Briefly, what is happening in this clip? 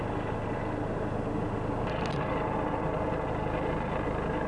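Helicopter hovering at a distance, a steady drone of engine and rotor with a constant pitch.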